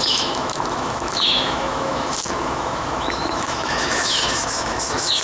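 Fingertips rubbing and pressing a vinyl skin down onto a laptop's aluminium palm rest, making a few faint short swishes and scattered light clicks.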